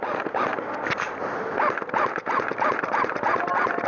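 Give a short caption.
Airsoft guns firing in irregular rapid cracks and volleys, with BBs smacking the wooden walls, echoing in a large warehouse.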